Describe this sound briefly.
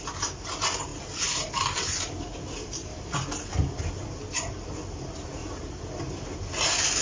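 Crisp crackling and squeaking of leaves being pulled off a small head of white cabbage by hand, with a few soft knocks on a wooden cutting board.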